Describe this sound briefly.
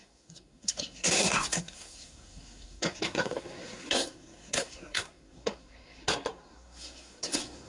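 Hand-handling noise from a butane-gas brush cutter being worked on.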